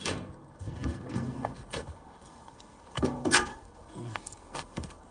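Steel lid of a 55-gallon ugly drum smoker being lifted off and handled: a few sharp metal clanks and knocks, the loudest about three seconds in.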